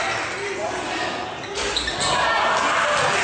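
A basketball bouncing repeatedly as it is dribbled on a hardwood gym floor, among the voices of spectators and players.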